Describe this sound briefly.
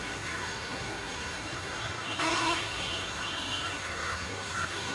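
Diesel locomotive (ALCO WDM-3A) hauling a passenger train, its engine rumble growing louder as it approaches.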